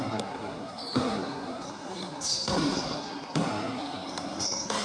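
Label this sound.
basketball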